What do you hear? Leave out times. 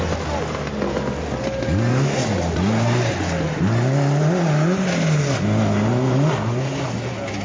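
Off-road rally buggy's engine revving hard on a dirt track.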